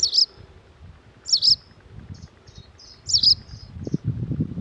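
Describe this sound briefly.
White wagtail calling.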